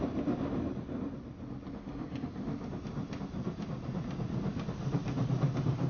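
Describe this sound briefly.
Danish class F 0-6-0 tank steam locomotive No. 656 working hard as it approaches, its exhaust beating steadily and growing louder as it comes close.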